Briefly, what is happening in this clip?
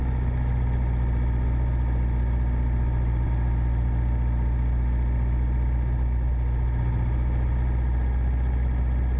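Single-engine propeller of a 1946 Commonwealth Skyranger light plane running steadily in flight, heard from inside the cockpit.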